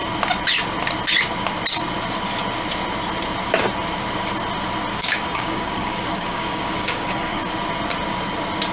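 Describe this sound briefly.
Model-kit parts being scraped and handled by hand.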